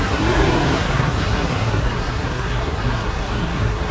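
Steady rumble and hiss of road traffic.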